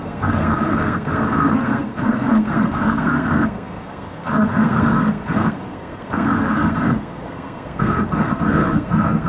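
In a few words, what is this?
3D printer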